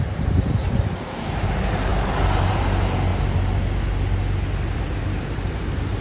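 Road noise of a moving car: a steady low rumble of tyres and engine with rushing air, and a rushing swell that rises and fades about one and a half to two and a half seconds in.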